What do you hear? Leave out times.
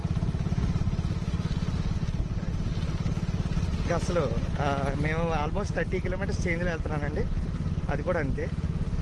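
People talking over a steady low rumble of wind and road noise from a moving vehicle.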